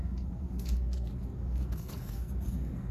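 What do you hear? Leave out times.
A cat pouncing and scuffling on dirt and grass as it bats at a feather teaser toy: scattered short rustles and taps over a steady low rumble.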